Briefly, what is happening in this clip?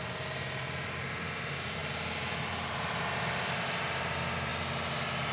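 A vehicle engine idling steadily under a steady hiss.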